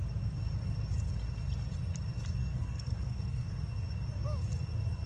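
Steady low background rumble with a steady high whine above it, broken by a few faint ticks and one short faint squeak about four seconds in.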